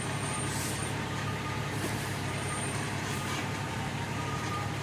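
Heavy truck's engine running steadily as it drives, heard from inside the cab as a constant low hum.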